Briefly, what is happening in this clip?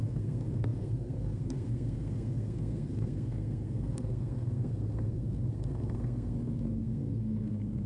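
Car engine running at fairly steady, moderate revs under a heavy rumble of road and tyre noise, as heard from inside the car.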